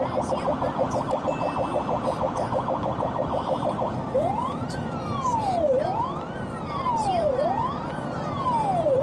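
Ambulance siren heard from inside the cab while responding. It sounds a rapid pulsing tone, then about four seconds in switches to a slow wail that rises and falls about every second and a half, over a steady low rumble.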